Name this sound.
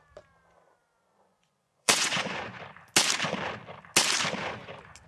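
rifle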